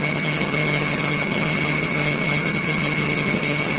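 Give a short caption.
Truck-mounted SANY concrete boom pump running steadily: a diesel engine drone with a steady high-pitched whine over it.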